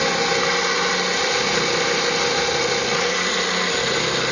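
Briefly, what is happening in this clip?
Vertical key-duplicating machine running steadily, its spindle cutter milling a key blank while the tracer follows the original key, with a few small clicks.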